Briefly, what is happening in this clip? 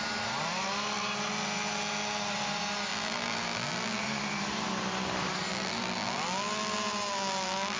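Several two-stroke chainsaws running at once, their engines revving up and down in repeated swoops as they cut into wood, over a steady drone.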